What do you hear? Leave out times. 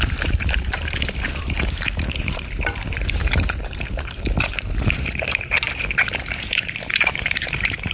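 One-month-old puppies lapping and slurping milk from a bowl together: a rapid, irregular run of small wet clicks.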